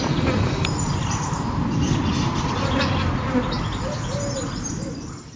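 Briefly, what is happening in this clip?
Flying insects buzzing close by, their drone wavering in pitch, with short high chirps in the background.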